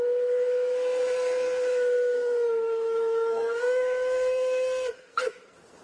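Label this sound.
steam train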